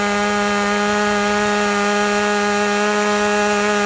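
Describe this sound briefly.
Small model-airplane engine and propeller on a homemade RC plane running at one steady, unchanging speed before a hand launch, at a throttle setting the builder suspects was too low for takeoff.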